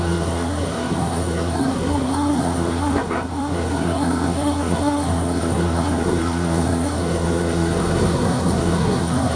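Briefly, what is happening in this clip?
FAW JH6 tractor unit's diesel engine labouring steadily at low speed, pulling a heavy load of steel up a climb.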